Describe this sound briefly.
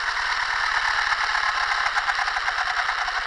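Align T-Rex 700 radio-controlled helicopter heard close up through a camera on its tail boom.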